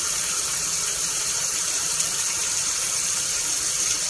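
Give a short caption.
Minced pork simmering in chicken broth in a pan, a steady bubbling hiss.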